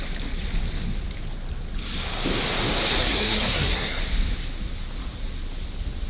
烏石鼻漁港, Taiwan - Small fishing port
Thunder and waves, Sound of the waves, Small fishing port, Tourists
Changbin Township, Taitung County, Taiwan, 8 September 2014, 15:01